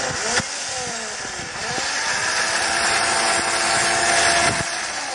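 Suzuki Vitara's engine revving up and down as it crawls through a steep gully, then holding steady revs for a couple of seconds before dropping back near the end. There is a short knock about half a second in and another near the end.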